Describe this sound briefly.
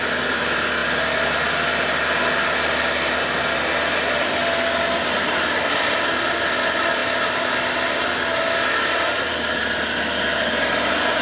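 Link-Belt 160 LX hydraulic excavator's diesel engine running steadily while the machine swings its upper structure and works the boom and bucket.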